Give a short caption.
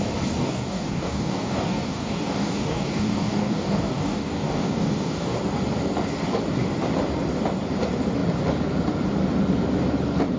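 Train of British Railways Mark 1 passenger coaches rolling slowly past, wheels clicking over the rail joints.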